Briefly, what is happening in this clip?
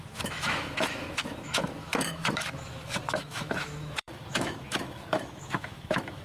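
A wooden pestle pounds repeatedly in a clay mortar, bruising and mixing a shredded green papaya salad.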